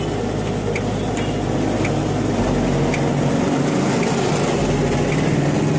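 A motor running steadily with a low hum, getting a little louder about halfway through. Faint high ticks come about once a second.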